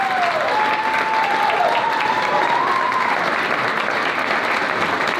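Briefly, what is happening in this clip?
Audience applauding after the piece ends, starting suddenly and holding steady.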